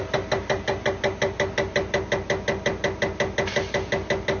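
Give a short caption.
CAT 387-9433 HEUI diesel injector firing on a CAT900 injector test bench.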